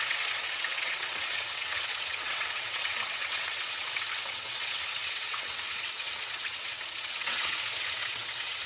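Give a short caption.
Battered pieces deep-frying in hot oil in an iron kadai: a steady, dense sizzle and crackle of bubbling oil, with a few louder pops now and then.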